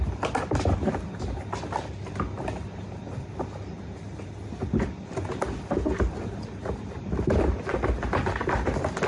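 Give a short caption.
Kittens scrambling and play-fighting over carpeted scratcher ramps.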